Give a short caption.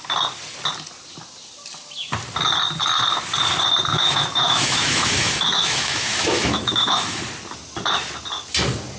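Empty glass beer bottles clinking inside cardboard cases as the cases are carried and set down on the metal cargo bed of an electric tricycle, with knocks, thuds and cardboard scraping.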